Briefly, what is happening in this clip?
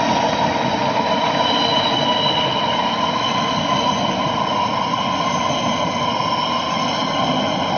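Electric passenger train running past at speed: a steady rushing rumble with several high tones held over it that drift slowly in pitch.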